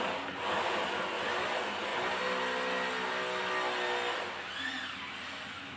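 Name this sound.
power drill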